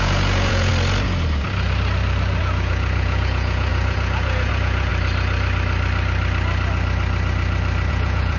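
Farm tractor's diesel engine running steadily close by, with a brief dip about a second in.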